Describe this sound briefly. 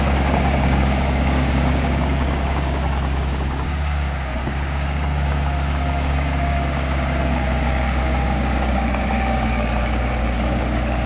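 Heavy diesel engine of earthmoving machinery running steadily.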